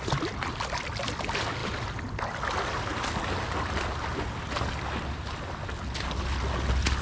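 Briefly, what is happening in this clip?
Pool water splashing and sloshing as a swimmer pushes off and swims front crawl, with many small splashes from the strokes.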